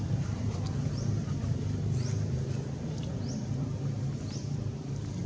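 Outdoor ambience: a steady low rumble, with a short high rising chirp repeating about once a second.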